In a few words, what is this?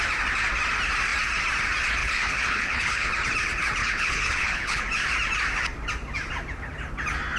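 crows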